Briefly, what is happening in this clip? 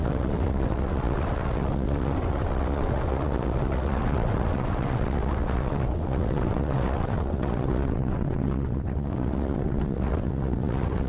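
Steady, loud wind rush of skydiving freefall buffeting the camera's microphone.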